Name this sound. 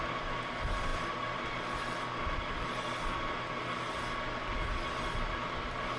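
metal lathe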